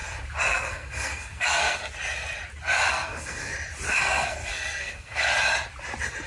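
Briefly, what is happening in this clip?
A woman's hard breathing during sit-ups.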